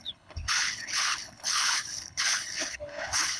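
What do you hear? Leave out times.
Short hand broom of bundled twigs sweeping bare dirt ground.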